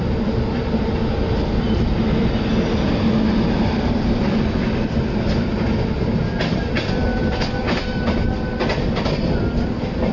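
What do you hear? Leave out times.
Express passenger train running at speed, heard from an open coach door: a steady rumble with wind noise, and a run of sharp clicks as the wheels cross rail joints and points.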